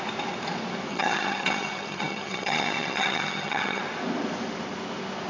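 Sharp metallic knocks and clinks from panel-beating work on a Volkswagen Golf's front left fender, about five irregular strikes, each with a short ringing tail. The loudest comes about a second in, and the strikes die away after about four seconds.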